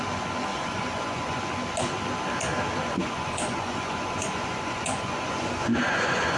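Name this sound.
computer mouse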